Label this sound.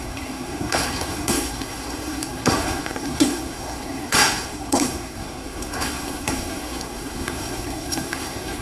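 stirring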